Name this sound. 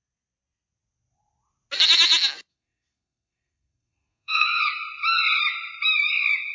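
goat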